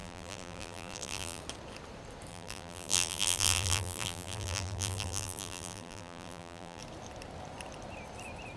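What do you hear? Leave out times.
Irregular bursts of rustling, crinkling handling noise close to the microphone, with a few sharp clicks, as an angler's hands work a fish and lure.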